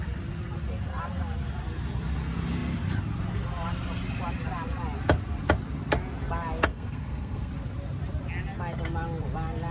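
Steel cleaver chopping on a round wooden chopping block: four sharp chops, starting about four and a half seconds in, all within about a second and a half. Under them run a steady low rumble of passing traffic and voices in the background.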